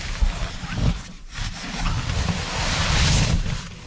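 Rustling and swishing of a nylon sleeping bag being pulled from its stuff sack and shaken out over a bed, coming in irregular swells, loudest about three seconds in, with soft thumps as it drops onto the mattress.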